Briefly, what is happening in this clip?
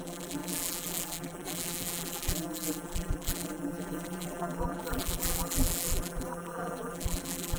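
Insects buzzing, with a steady high hiss behind them.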